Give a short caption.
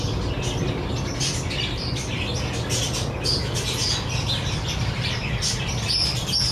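Birds chirping: many short, high chirps repeating throughout, over a low steady rumble.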